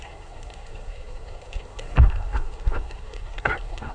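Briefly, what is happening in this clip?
Underwater sound picked up by a camera in a waterproof housing on a speargun: a steady low rumble of moving water with scattered clicks and knocks.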